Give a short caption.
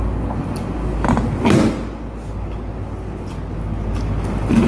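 Someone eating by hand from a plastic food container, over a steady low hum. Two pairs of sharp clicks stand out.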